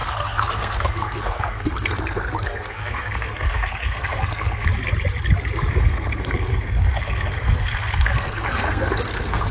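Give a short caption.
Water rushing and trickling steadily along a sailboat's hull and past its stern while it sails in light wind, with wind fluttering on the microphone.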